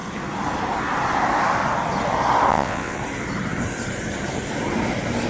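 Road traffic passing, including a semi-trailer truck: tyre and engine noise swells to its loudest about two seconds in, then eases off to a steadier hum.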